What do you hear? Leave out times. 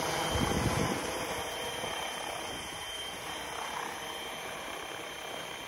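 Protos 770X Evo electric RC helicopter running at steady headspeed.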